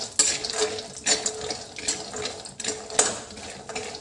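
Metal spatula scraping and stirring walnuts and cashews around a metal kadhai as they roast, with a sharp scrape every half second to a second over a steady hiss.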